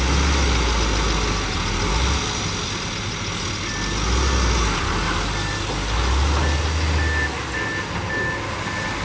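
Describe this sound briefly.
Heavy diesel engine of a Shantui DH17B2 bulldozer working, its low rumble swelling and easing as the load changes.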